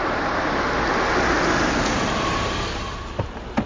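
Car noise on a street: a steady hiss of engine and tyres that swells in the middle and then fades. Near the end come two sharp clicks as a car door is unlatched and opened.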